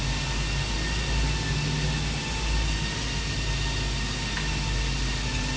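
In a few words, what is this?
machinery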